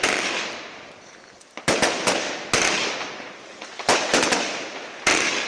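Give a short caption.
Unbranded consumer firework cake firing its shots: a run of sharp bangs, often two or three in quick succession.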